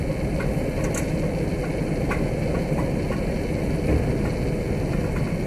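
Diesel shunting locomotive's engine running at a steady low rumble, with a few faint ticks.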